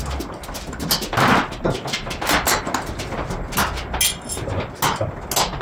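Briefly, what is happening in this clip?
Irregular knocks, clicks and clatter of hand tools and parts as the underside of a car on a lift is taken apart.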